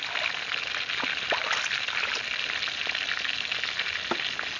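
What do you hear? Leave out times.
Hot oil sizzling steadily around chicken legs deep-frying in a wok, with scattered small crackles and pops.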